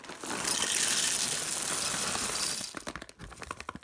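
Dry cereal poured from a bag into a ceramic bowl: a continuous rush of pieces striking the bowl and each other for about two and a half seconds, then a few scattered clicks as the last pieces drop and settle.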